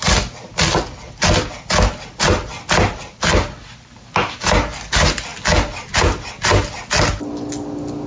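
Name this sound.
knife chopping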